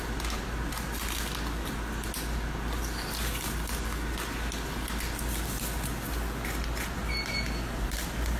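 Steady low hum under irregular small clicks and rustles, with a short high beep about three-quarters of the way through.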